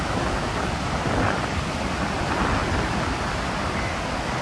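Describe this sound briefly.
Wind buffeting the microphone with a low rumble over the steady wash of rough monsoon surf breaking on a sandy beach.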